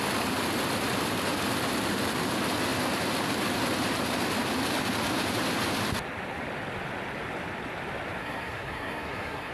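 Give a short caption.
Water rushing and splashing down a small rocky cascade, a steady, close, full rush.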